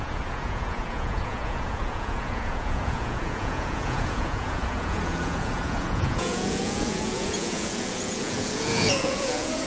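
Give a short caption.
Steady road traffic noise from cars on a busy city street.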